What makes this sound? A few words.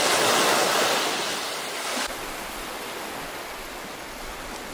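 ocean waves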